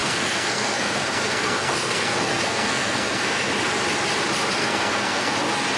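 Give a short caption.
Freight train of steel coal gondola cars rolling past.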